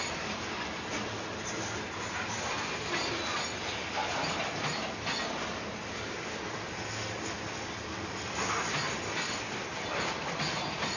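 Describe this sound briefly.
Freight cars rolling past on jointed track: a steady rumble of steel wheels with clicking over the rail joints and some high-pitched wheel squeal.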